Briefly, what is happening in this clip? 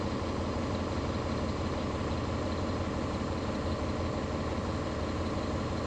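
Caterpillar C13 inline-six diesel engine of a 2009 NABI 40-SFW transit bus running at a steady pitch, heard from the rear seats close to the engine.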